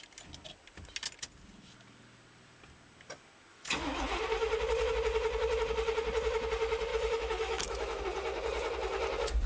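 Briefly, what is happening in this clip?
Starter cranking the 1989 Chevrolet pickup's 350 small-block V8.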